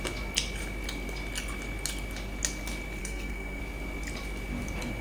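A person chewing a mouthful of rice and fried egg, with scattered small wet mouth clicks close to the microphone.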